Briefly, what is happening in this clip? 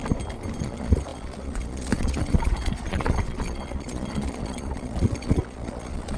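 Mountain bike riding fast down a rocky dirt trail: tyres running over stones and earth with a steady low rumble, and frequent irregular knocks and rattles from the bike as it hits rocks.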